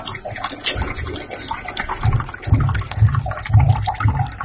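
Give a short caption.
A thin stream of water pouring and splashing steadily into a small plastic tub, with a few soft low thumps now and then.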